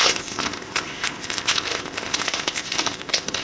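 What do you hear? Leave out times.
Plastic crinkling and a quick run of light clicks as trading cards and a clear plastic card sleeve are handled.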